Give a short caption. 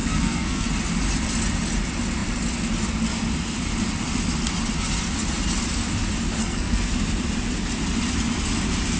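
Container freight train's wagons rolling past on the adjacent track: a steady rumble of wheels on rail, with a thin, high ring over it.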